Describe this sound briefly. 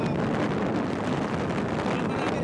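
Wind buffeting the microphone over the steady running of a Vespa 300 scooter on the move.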